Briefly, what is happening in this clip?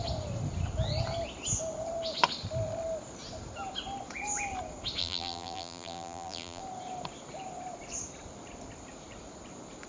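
Wild birds calling in woodland.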